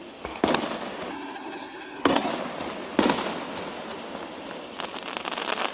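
Aerial firework shells bursting: three sharp bangs within about three seconds, each trailing off, then a run of fast crackling near the end.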